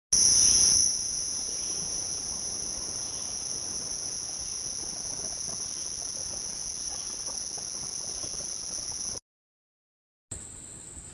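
Steady, high-pitched chorus of insects buzzing without a break. It drops out for about a second near the end and comes back as a different chorus at a somewhat different pitch.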